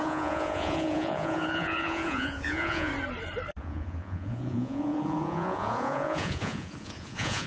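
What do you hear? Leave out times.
Sports car engines and tyres across several cut-together scenes.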